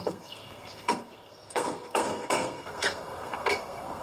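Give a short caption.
A metal A/C mounting cradle being pounded into place: a series of about nine sharp, irregularly spaced knocks with a slight metallic ring.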